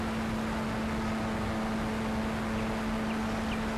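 Electric motor and propeller of an E-flite P-51 Mustang RC plane in flight, heard from the plane itself: a steady drone at an unchanging pitch, with wind rushing over the microphone.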